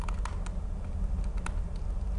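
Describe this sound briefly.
Typing on an Apple laptop keyboard: quick, irregular keystroke clicks, some in short runs, with a steady low hum underneath.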